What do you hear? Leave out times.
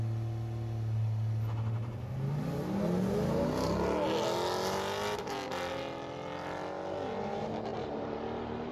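A Corvette and a BMW in a street drag race: both engines held at steady revs on the line.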